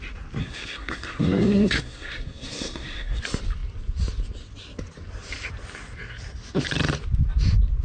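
Puppies growling while play-fighting, with a louder growl about one and a half seconds in and a harsher, louder outburst about six and a half seconds in, small clicks and scuffles in between.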